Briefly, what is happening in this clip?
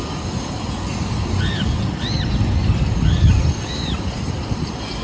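Wind rumbling on the microphone.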